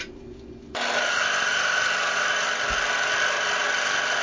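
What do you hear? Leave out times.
Milling machine end mill cutting slots into a block of cold-rolled mild steel: a loud, steady cutting noise.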